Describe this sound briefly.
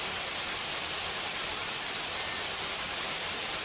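Nunung Waterfall, a tall waterfall on the Ayung River, pouring into its plunge pool: a loud, steady rush of falling water.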